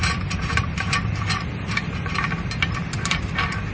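Socket ratchet clicking in quick irregular runs, several clicks a second, as the top bolt of the antenna's tilting base is backed out.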